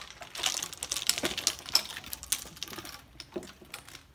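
Golf clubs rattling and clattering against each other in a carry bag on a man's back as he swings along monkey bars. A quick run of clicks, busiest in the first three seconds, then a few scattered knocks.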